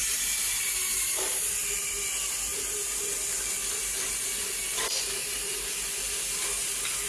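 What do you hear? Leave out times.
Lego Technic great ball contraption (GBC-19 Log Flume module) running: a steady motor hum under a constant hiss, with occasional sharp clicks of plastic balls knocking against the Lego parts.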